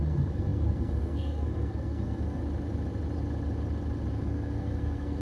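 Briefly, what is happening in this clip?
A car's steady low rumble heard from inside the cabin.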